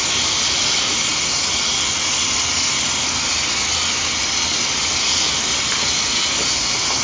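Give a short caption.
Tap water running steadily onto a soapy sponge and splashing into a sink full of foam, a constant hiss.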